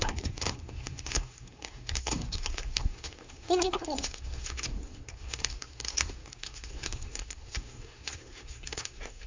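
Rapid crinkling and crackling with many sharp clicks, with a short burst of voice about four seconds in.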